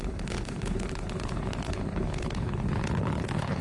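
Atlas V rocket's RD-180 first-stage engine rumbling with a ragged crackle during ascent, growing louder about three seconds in.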